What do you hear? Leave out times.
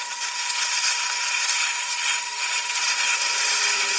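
Oxy-fuel welding torch with a large number 5 tip burning steadily, its flame giving a constant hiss as it heats a cast-iron lathe tailstock for brazing. A faint steady whistle runs under the hiss, and a few light clicks come through.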